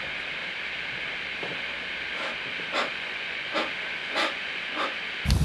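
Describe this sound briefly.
Fire crackling: a steady hiss with scattered sharp pops.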